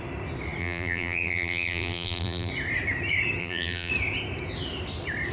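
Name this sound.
bird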